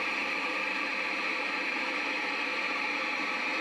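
A WWII BC-603 FM receiver gives a loud, steady hiss through its speaker: the open-channel noise of an FM set with no station coming in. It cuts off suddenly at the end as a knob on the receiver is turned.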